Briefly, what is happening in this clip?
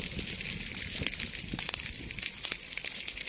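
Burning dry grass and scrub crackling, with many sharp little pops over a low rumble.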